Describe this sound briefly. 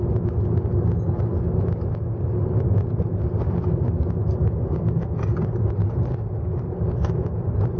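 Nissan Sentra heard from inside the cabin while lapping a race track: steady engine and road rumble with scattered light clicks.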